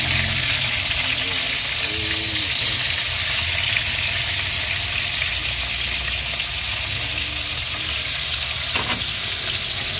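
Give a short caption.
Whole fish sizzling in hot oil in a frying pan over a wood fire: a steady, crackling frying hiss.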